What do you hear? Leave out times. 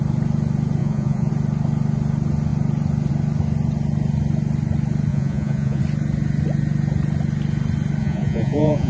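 Steady low mechanical hum that does not change throughout, typical of the aeration blower or air pump that keeps biofloc fish tanks bubbling.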